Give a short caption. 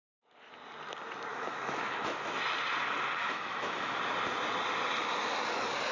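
Volvo XC40 T5 driving on a wet road.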